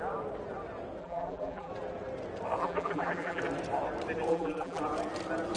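Trackside spectators calling out and cheering as a cyclocross rider passes, several voices overlapping, with scattered sharp clicks from the course growing denser near the end.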